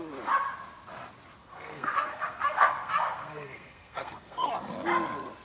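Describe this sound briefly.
Dog vocalizing in short, irregular bursts while gripping a padded bite suit during bite-work training.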